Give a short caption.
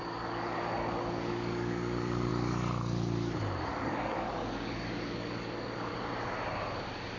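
Turbofan engines of an Embraer 175 and a Boeing 747-400 freighter running at taxi power: a steady high-pitched whine over a rushing noise that swells and fades several times.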